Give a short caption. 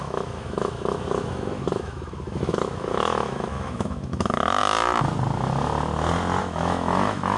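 Off-road dirt bike engine revving up and down in uneven bursts as the bike is worked up a steep, rutted trail.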